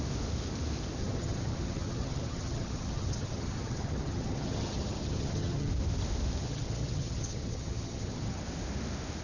Field ambience 02
Open plough field, wind and noise of dry grass.